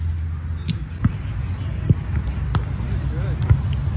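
A volleyball being struck by players' hands in a grass doubles game: a few sharp slaps, the loudest about two seconds in and another near the end, over a steady low rumble.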